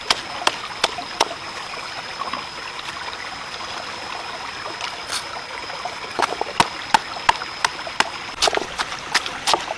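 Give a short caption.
Stone pestle pounding chillies and garlic in a stone mortar.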